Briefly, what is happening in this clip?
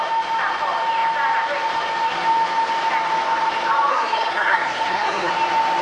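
Taiwan Railways EMU700 electric multiple unit pulling out of a station and running past along the platform.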